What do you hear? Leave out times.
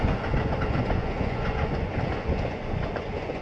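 A JR electric train passing on the tracks below, heard from a height as a steady rumble with wheel clatter.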